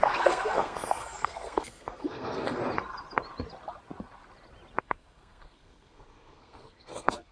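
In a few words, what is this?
wading footsteps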